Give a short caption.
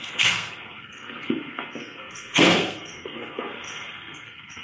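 Vegetables and fruit being handled and set down on a plastic-covered kitchen counter: a few sharp knocks and rustles.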